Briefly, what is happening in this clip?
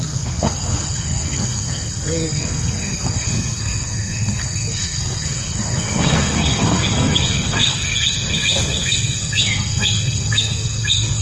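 Wild birds chirping in several bursts of rapid repeated notes, some ending in short falling sweeps, over a steady high-pitched insect drone and a low steady rumble.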